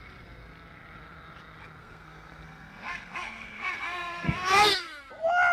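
Small nitro RC truck engine of an HPI Trophy Truggy revving hard in high-pitched bursts: a couple of short blips, then a loud rising rev and a held, slowly falling whine that cuts off abruptly near the end.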